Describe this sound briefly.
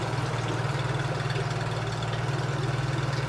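Yamaha F9.9B four-stroke outboard motor, cowling off, running steadily in a test tank.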